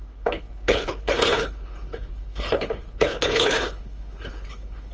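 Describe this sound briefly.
Steel bowls clattering and scraping on a wooden floor in short, irregular bursts.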